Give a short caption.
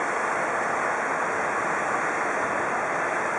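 A steady, even rushing noise at a constant loud level.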